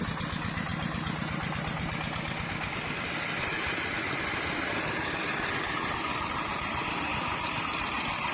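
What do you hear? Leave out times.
Single-cylinder diesel engine of a công nông farm truck running steadily with an even, rapid chugging beat.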